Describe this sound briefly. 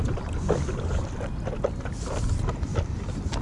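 Steady wind noise on the microphone of a camera mounted on a stand-up paddle board paddle, with water splashing and dripping around the paddle blade as it dips and pulls through the dock water.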